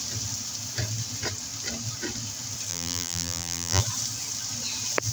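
Shredded cabbage, carrots and green peppers with chicken being stirred and tossed in a wok with a plastic spatula: a light sizzle with several short strokes of the spatula against the pan, the loudest about four seconds in, over a steady low hum.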